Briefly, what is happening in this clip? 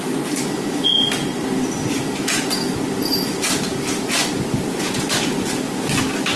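Irregular light clicks and taps from playing kittens' claws and paws on a tiled floor, over a steady low room hum.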